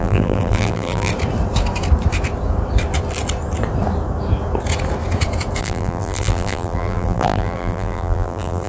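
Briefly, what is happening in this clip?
Knife cutting the skin off a young, crisp mango.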